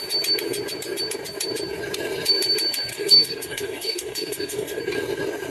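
A hand hammer striking red-hot leaf spring steel on an anvil in quick blows, several a second, the anvil ringing high after many of them. A steady roar runs underneath.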